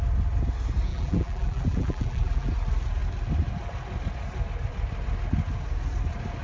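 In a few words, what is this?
truck engine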